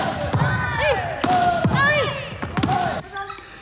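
Volleyball drill in a gym hall with wooden floors: about five sharp hits as the ball is struck and slaps onto arms and the floor, mixed with players' short shouted calls. It quietens about three seconds in.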